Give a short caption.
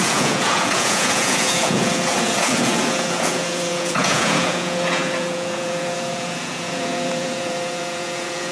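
The hydraulic grab of a material-handling excavator crushing a small boat. The hull cracks and splinters in a series of sudden crunching crashes, over the steady hum of the machine.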